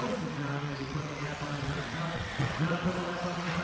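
Electric 4WD RC buggies racing, their motors whining, with one whine rising in pitch about a second in, under the race announcer's voice.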